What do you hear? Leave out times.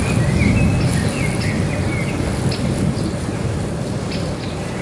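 Songbirds chirping in short, quick gliding phrases over a low rumble that eases off.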